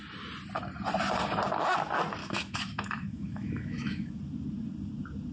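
Zipper on a frame bag being pulled open in a series of short, rough zips, loudest about one and a half seconds in.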